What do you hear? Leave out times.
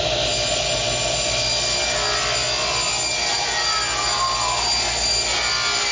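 Table saw ripping an MDF panel.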